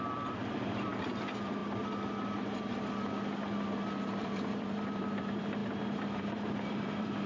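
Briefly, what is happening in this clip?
Caterpillar D6R bulldozer's diesel engine running steadily under load as it pushes crushed stone, with its tracks clanking.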